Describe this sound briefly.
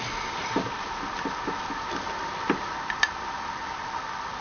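Scattered metal clicks and knocks as the hole-plate matrix is handled on the lathe's mandrel and the chuck is turned by hand, over a steady faint hum.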